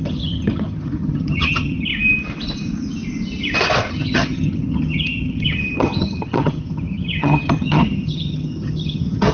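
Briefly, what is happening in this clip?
Birds chirping over and over, short repeated calls, with sharp clicks and knocks of camping gear being handled.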